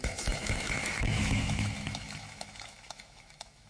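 Hands clapping in applause: loud separate claps close to the microphone over the clapping of a crowd. It peaks in the first second or so and dies away within about three seconds.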